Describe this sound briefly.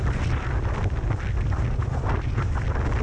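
Heavy wind buffeting the microphone as a windsurf board planes over choppy sea, with the steady rush and splash of water and spray against the board.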